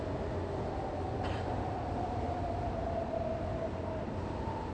Av. Paulista - Bela Vista, São Paulo - SP, 01310-200, Brasil - São Paulos Subway - Consolação
Inside Consolacão Subway station at Paulista Avenue, São Paulo, Brazil. Recorded with TASCAM DR-40 with internal microphones.